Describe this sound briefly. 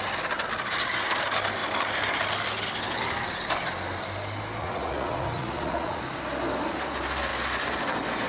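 Electric motor of a 1/4-scale RC motocross motorcycle whining faintly and rising and falling with the throttle as it is driven, over a steady low rumble like road traffic.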